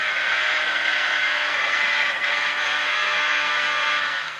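Bench drill press motor running steadily while its bit bores into an onion, then dying away near the end.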